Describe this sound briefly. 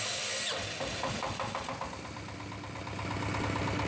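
A 24 hp diesel engine on a baling press being started by its electric battery starter.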